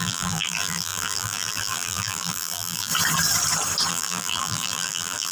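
Chicken karahi gravy of chicken and tomato bubbling and sizzling in a metal pan on a gas flame: a steady hiss with many small scattered pops and crackles.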